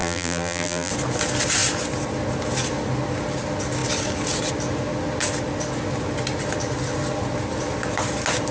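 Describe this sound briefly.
Bakers twine being tied into a bow around a cardstock belly band: soft rustling and scraping of twine and paper under the fingers.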